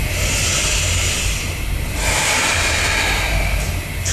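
A woman's slow, audible breathing: two long, soft breaths and a shorter one near the end.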